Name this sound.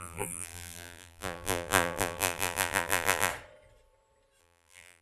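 wood knocking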